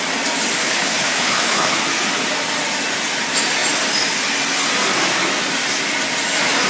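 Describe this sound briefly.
Factory-floor din of metalworking machines running: a steady, loud, noisy clatter with scattered metallic clinks.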